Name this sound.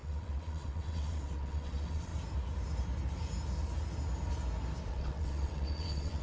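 freight train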